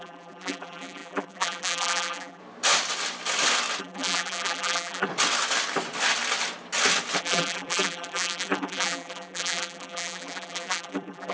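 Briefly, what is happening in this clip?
Aluminium foil crinkling and rustling as it is pressed and crimped over the rim of a metal baking pan. It comes in repeated irregular bursts.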